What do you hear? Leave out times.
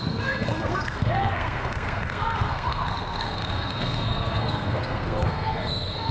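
Basketball game sound: a ball being dribbled on a wooden court, sneakers squeaking in short high bursts, and players and spectators talking and calling out throughout.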